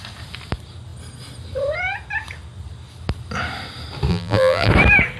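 Domestic cats meowing: a short rising-and-falling meow about one and a half seconds in, another call about four and a half seconds in, and a low rising meow near the end. A few sharp clicks and knocks, loudest about four and a half seconds in.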